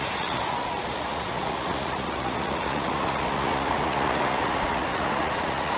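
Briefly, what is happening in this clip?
Steady outdoor wind noise on a GoPro's microphone, a constant even rushing with a low rumble beneath and no distinct events.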